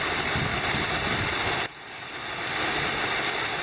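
Snowmelt creek and waterfall rushing over rocks in a steady hiss. About halfway through the sound drops away suddenly, then swells back up.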